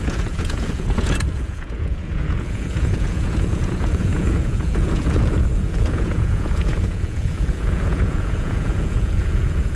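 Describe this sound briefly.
A mountain bike riding a dirt trail, heard through an action camera's microphone: a steady wind rumble and tyre noise, with short knocks and rattles from bumps throughout.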